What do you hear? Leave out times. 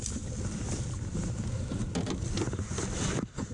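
Wind buffeting the microphone, with knocks and fabric rustling from handling a netted bass against the body-worn camera.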